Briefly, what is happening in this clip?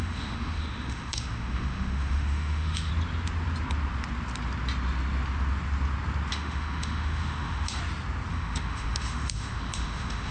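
Road traffic on a roundabout: a steady low rumble.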